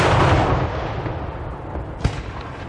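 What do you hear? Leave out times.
Aerial firework shells bursting.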